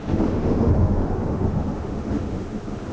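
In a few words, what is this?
rumble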